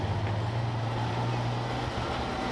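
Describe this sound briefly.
Street traffic noise, broken by two brief gaps of silence.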